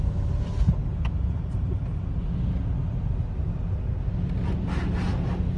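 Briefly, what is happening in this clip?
Steady low rumble of a tunnel car wash's machinery and the car's engine idling in neutral, heard from inside the closed car.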